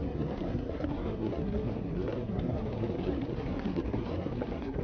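Wind buffeting the microphone on an open boat at sea: a loud, steady low rumble with no breaks.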